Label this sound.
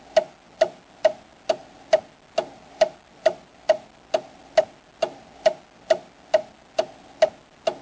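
ticking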